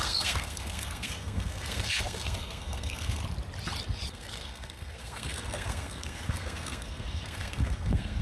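Wind buffeting the microphone, a steady low rumble that rises and falls, with a single sharp click about two seconds in.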